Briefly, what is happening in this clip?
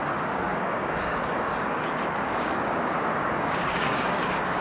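Open-air ambience.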